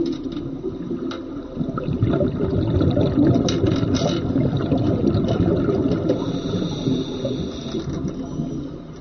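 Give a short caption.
Scuba breathing heard underwater.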